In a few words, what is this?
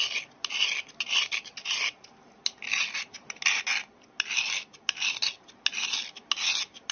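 knife scraping stone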